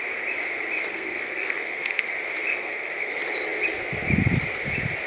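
A steady high-pitched trill from calling animals in the woods around the pond, with faint regular swells. Low rumbling noise comes in about three and a half seconds in and grows louder near the end.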